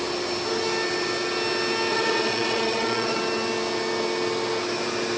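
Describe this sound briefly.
CNC router's DeWalt router spindle running at a steady whine while milling a carbon fiber sheet, with a hiss of cutting and dust-extraction vacuum noise under it.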